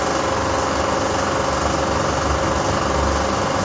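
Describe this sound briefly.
16 mm film projector running: a steady mechanical whir with a constant hum.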